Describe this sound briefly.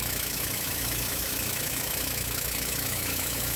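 Outrigger pumpboat engine running steadily while the boat is under way, its low throb pulsing evenly, over a constant rush of water and wind.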